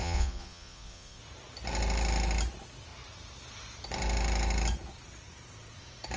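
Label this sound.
air compressor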